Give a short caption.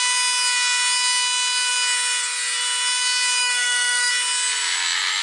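Dremel MultiPro rotary tool running with a steady high whine while a small bit carves pine.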